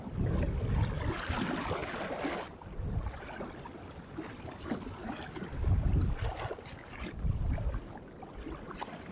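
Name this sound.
water splashing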